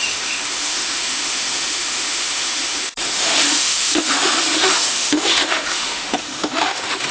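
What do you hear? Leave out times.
A metal ladle stirring and scraping a thick goat curry in a large aluminium pot, with irregular clinks and scrapes against the pot over a steady hiss of the cooking.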